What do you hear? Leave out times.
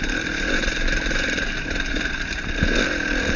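Trail motorcycle engine running at low revs, rising and falling with the throttle as the bike is ridden slowly over rough ground. Occasional sharp knocks and clatter.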